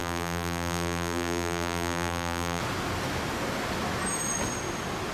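Steady rumble and hiss of car engines and traffic in a covered taxi rank.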